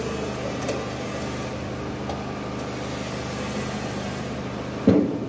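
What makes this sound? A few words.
construction work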